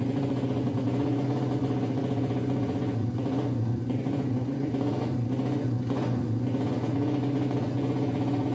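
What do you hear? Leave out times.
Racing-tuned single-cylinder motorcycle engine with an open racing exhaust running on the stand.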